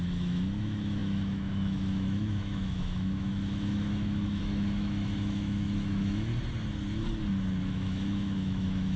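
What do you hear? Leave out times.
Supercharged engine of a 2018 Sea-Doo RXT-X 300 personal watercraft, fitted with a Riva Racing free-flow exhaust, running steadily at speed under a constant rush of wind and water.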